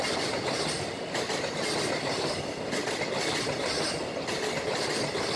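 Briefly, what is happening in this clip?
A freight train passing.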